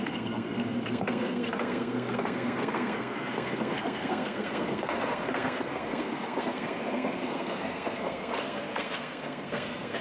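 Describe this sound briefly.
EN57 electric multiple unit pulling away from the station, its wheels clicking over the rail joints in clusters. The rumble fades steadily as the train draws away.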